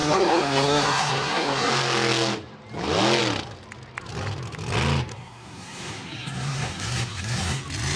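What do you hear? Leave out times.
Monster truck engine revving in short bursts.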